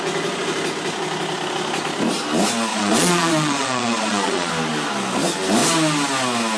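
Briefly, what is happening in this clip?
1999 Honda CR125's single-cylinder two-stroke engine running. It idles steadily, and in two spells it is given quick repeated throttle blips.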